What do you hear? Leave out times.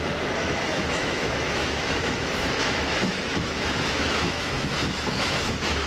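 Inside an R68 subway car running through the tunnel: the steady, loud rumble and rattle of the wheels on the rails.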